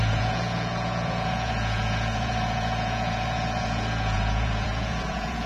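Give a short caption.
Mini excavator's diesel engine running steadily, its note swelling and easing as the hydraulics take load while it digs.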